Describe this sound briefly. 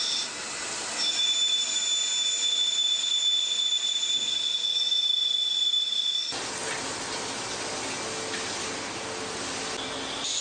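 CNC lathe turning a metal workpiece, the cutting tool against the spinning part giving a steady high-pitched squealing whine over a machine hiss.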